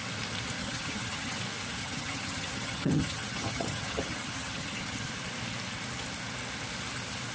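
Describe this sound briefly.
Chopped mushrooms and onions sizzling steadily in olive oil and butter in a frying pan.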